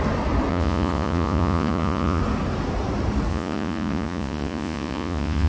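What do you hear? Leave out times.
Steady city road traffic.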